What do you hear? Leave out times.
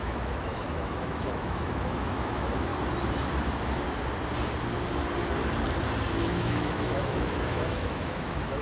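City street traffic: cars and buses passing on the road.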